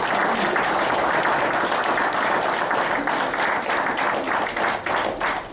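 A roomful of wedding guests applauding, a dense steady clapping that thins out into separate claps near the end.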